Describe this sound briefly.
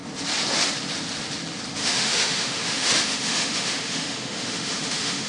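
Thin plastic garbage bag crinkling and rustling in short, irregular bursts as a pet monkey tugs and tears at it.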